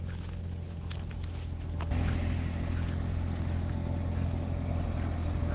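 An engine running steadily for the wheat-threshing machine in the field, getting louder about one and a half seconds in.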